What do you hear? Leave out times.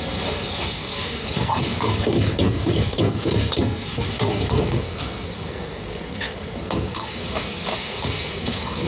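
Steel ladle clanging and scraping against a wok as rice is stir-fried, with two runs of rapid strikes, over the steady hiss of a gas burner.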